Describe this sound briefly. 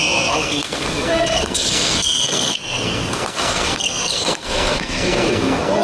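Badminton doubles rally: sharp racket strikes on the shuttlecock and sneakers squeaking briefly on the court floor, with voices of players and onlookers echoing in a large hall.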